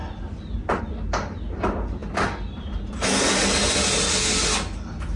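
A few light clicks and taps, then a cordless electric screwdriver runs steadily for about a second and a half, backing out a screw that holds the plastic body of a Razor SX500 electric dirt bike, and stops abruptly.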